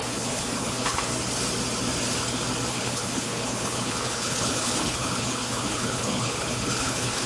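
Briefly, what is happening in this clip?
Bone-in pork chops sizzling steadily on a hot ridged stovetop grill pan, with green beans charring in a pan beside them.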